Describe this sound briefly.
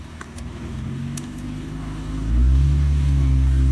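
Jeep Wrangler engine revving in surges as the Jeep crawls over trail obstacles, its pitch rising and falling with the throttle.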